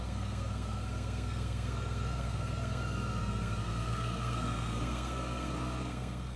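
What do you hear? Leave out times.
Tata heavy truck's diesel engine running under load as the loaded tractor-trailer pulls slowly through deep mud.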